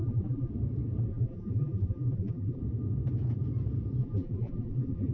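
Cabin noise of an ATR 72-600 turboprop airliner in flight: a loud, steady low drone from its propellers and engines, with a faint steady high tone over it. A few faint clicks come about three to four and a half seconds in.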